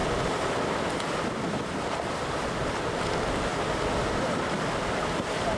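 Steady churning and rushing of water stirred up by a departing ferry's propellers at the quay.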